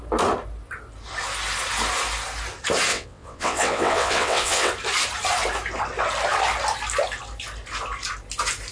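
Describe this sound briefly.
A wet cloth rubbed by hand across a wet cement floor, with water splashing and dripping as the cloth is lifted from the basin, and a few sharp knocks.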